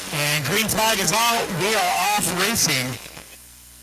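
A man's voice speaking for about three seconds, at a low level.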